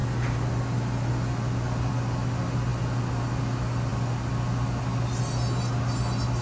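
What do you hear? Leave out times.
A steady low mechanical hum.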